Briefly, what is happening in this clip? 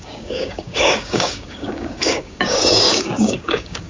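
Close-up mouth sounds of people biting into and chewing pork momos (steamed dumplings). The bites and chews come irregularly.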